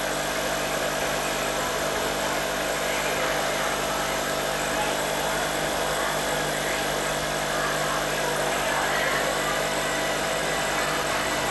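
Steady mechanical hum and hiss with several fixed tones, and faint indistinct voices in the background.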